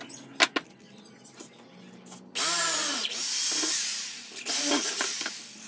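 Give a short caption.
Corded electric drill run in short trigger bursts into the wooden slats of a child's swing seat: a couple of brief bursts early.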